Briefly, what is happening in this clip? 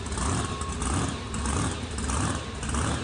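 Monster truck engine running loud with an even pulsing beat.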